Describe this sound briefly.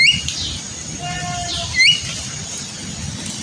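Javan myna calling.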